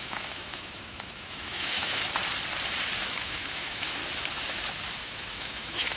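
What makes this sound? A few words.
cricket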